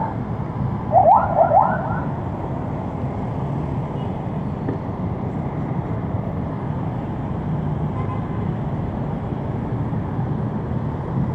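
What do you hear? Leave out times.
Steady road traffic with short, loud horn beeps.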